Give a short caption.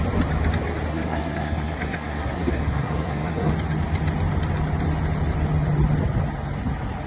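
Diesel engine of a heavy earthmoving machine running continuously, its pitch rising and falling a few times as the load changes.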